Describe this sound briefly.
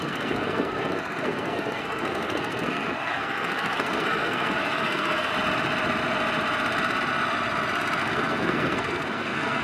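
Two-wheel walking tractors' single-cylinder diesel engines running steadily under load, hauling trailers of rice sacks through deep mud and water.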